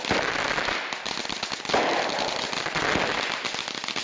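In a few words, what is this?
fireworks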